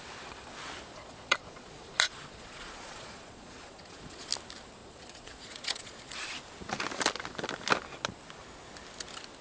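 Handling of food while building a burger: crisp lettuce leaves crinkling and being pulled apart, with a dense run of crunchy crackles about six and a half to eight and a half seconds in. Two sharp clicks about one and a half seconds in.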